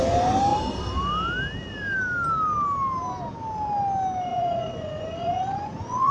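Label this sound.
siren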